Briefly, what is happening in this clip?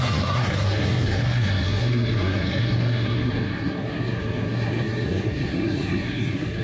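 Trailing BNSF GE Evolution Series diesel locomotives (ET44C4 and ES44C4 units) pass with a loud engine drone.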